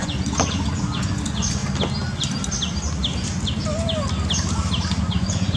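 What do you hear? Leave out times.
Outdoor ambience.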